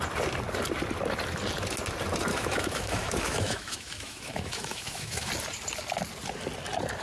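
Dense close-up clicking, knocking and rustling from a phone being picked up and handled by hand, with sheep feeding at a trough right beside it. The clatter eases about four seconds in.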